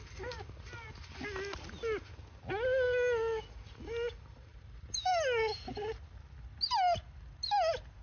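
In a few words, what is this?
dog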